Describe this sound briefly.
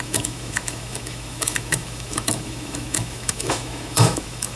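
Lock pick working the pin tumblers of a Sargent six-pin padlock under tension, with faint, irregular small clicks as the pins are lifted and set.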